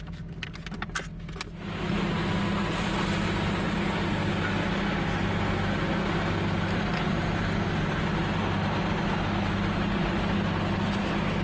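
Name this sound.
car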